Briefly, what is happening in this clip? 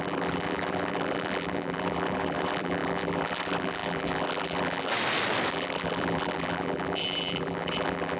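Wind rushing over the microphone of a moving motorcycle, with road and engine noise underneath.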